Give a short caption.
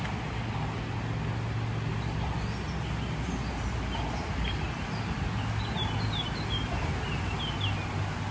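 Steady low rumble of a jet plane flying overhead, with small birds chirping in short high calls throughout.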